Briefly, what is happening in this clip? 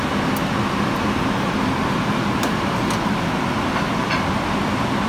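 Steady hum and rush of commercial kitchen ventilation, with a few faint clicks.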